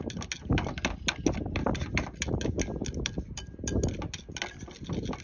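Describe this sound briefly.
Chopsticks beating shrimp paste (mắm tôm) with lime juice in a ceramic bowl.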